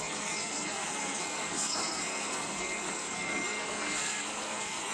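Handheld electric air blower running steadily as it is used to blow dust out of a hospital ventilator, with a faint high whine. It is briefly louder about two seconds in.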